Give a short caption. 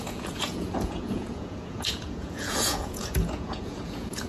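Close-miked chewing and biting of chicken curry and butter naan eaten by hand, with many irregular wet smacks and clicks.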